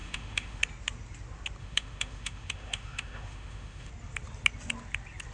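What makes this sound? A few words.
clicks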